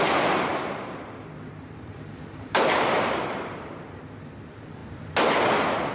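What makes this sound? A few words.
gunshot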